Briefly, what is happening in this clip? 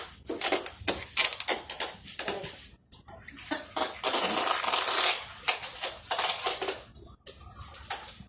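Packing tape being pulled off its roll and pressed onto a cardboard box.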